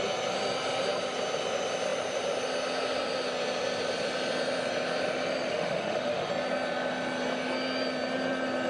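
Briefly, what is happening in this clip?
Suction fan of a 1/16-scale RC Iveco vacuum road sweeper running: a steady whirring whine with a high, unchanging tone.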